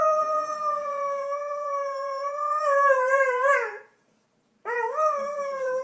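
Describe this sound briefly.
Afghan hound howling at a television commercial.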